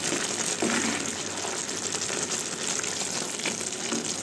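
Steaming vegetable noodles in gravy sizzling and bubbling in a hot pan while a wooden spatula stirs them, with a few soft scrapes and knocks.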